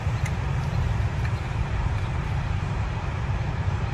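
Steady low rumble of a passing train.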